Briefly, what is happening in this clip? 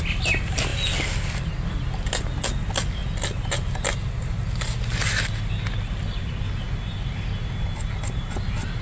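Onion being sliced on a boti, the upright curved blade used in Bengali kitchens.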